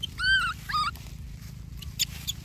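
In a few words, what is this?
monkey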